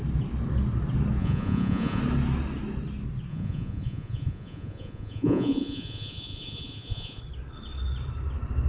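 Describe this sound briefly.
Background ambience.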